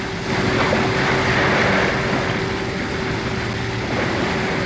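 Outboard motor of a small boat running steadily, with the rush of choppy water and waves around the hull.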